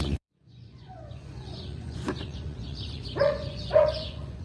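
Outdoor street background with small birds chirping steadily, and two short dog barks close together near the end. The sound cuts out briefly near the start, then fades back in.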